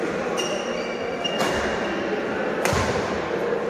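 Badminton rally: two sharp racket strikes on the shuttlecock, about one and a half seconds in and about three seconds in, with a shoe squeaking on the court beforehand, over the steady din of a large hall.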